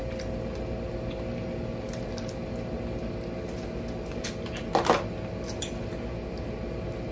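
Eating noises from a seafood meal: small clicks, clinks and wet squishes of shells and utensils, with a sharper knock or two about five seconds in, over a steady low hum.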